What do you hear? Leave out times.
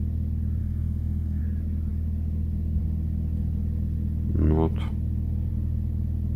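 Steady low hum made of several tones.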